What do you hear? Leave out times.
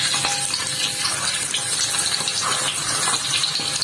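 Small river fish (wader and uceng) deep-frying in hot oil in an aluminium wok.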